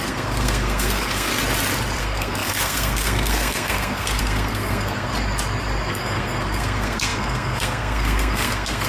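Chewing of crisp fried rice cake, with faint scattered crunches and clicks, one sharper click about seven seconds in, over a steady background hiss and low hum.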